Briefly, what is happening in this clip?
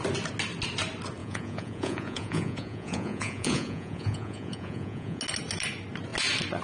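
Screwdriver turning small screws in a camera fluid head's mounting plate, with light scraping and irregular clicks.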